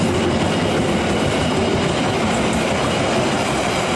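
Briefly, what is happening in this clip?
Diesel locomotive-hauled passenger train passing close at speed, its wheels rumbling and clacking over the rail joints.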